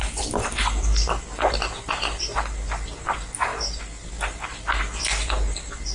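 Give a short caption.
Close-miked wet eating sounds: many small sticky clicks and squishes of fingers working rice with curry, along with chewing.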